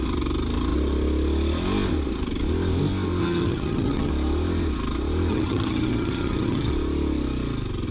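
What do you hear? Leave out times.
Off-road motorcycle engine running under load at trail speed, its revs rising and falling over and over as the throttle is worked on rough single track.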